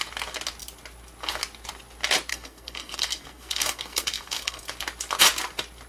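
Smoked salmon jerky pouch crinkling and rustling in the hands as it is worked open, in irregular bursts, the loudest about two and five seconds in.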